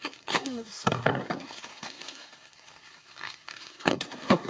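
Packaging crinkling and crackling as hands work at opening a thick parcel, with louder rustles about half a second in, at about a second, and again near four seconds.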